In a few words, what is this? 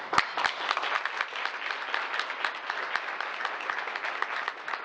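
applause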